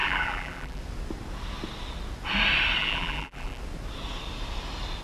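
A man taking slow, deep, audible breaths through a held stretch. Each inhale or exhale is a hissing rush lasting about a second, with short pauses between them.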